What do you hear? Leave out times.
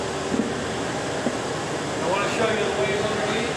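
A Leblond Model NI heavy-duty engine lathe starting up under power.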